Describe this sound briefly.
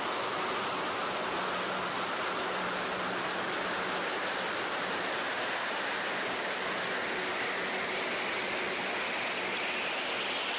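Steady rush of airflow over a camera mounted on a 1/5 scale P-38 Lightning model in flight, over the drone of its twin DLE-55 single-cylinder two-stroke petrol engines.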